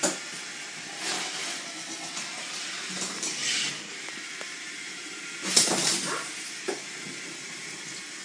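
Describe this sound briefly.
A steady hiss with several short knocks and clatters from plastic toy train track and a toy train being handled on a tile floor.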